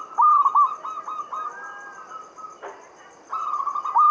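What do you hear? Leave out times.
Zebra dove cooing.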